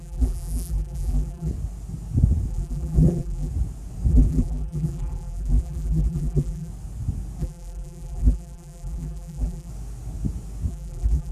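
Pencil drawing on a sheet of paper on a table, heard mostly as irregular low knocks and thuds of the hand and pencil on the tabletop over a steady low hum. A short hiss about half a second in is the paper sheet being slid across the table.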